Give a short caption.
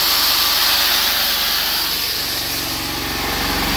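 Small diesel engine converted to run on woodgas, running steadily and driving a belt.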